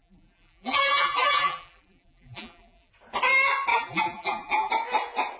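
A hen cackling: a loud drawn-out call about a second in, then after a short pause another long call that runs into a quick string of clucks, about five a second.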